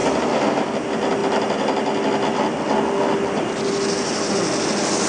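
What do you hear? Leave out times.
Drum sanding machine running with a steady hum and a rattling mechanical clatter.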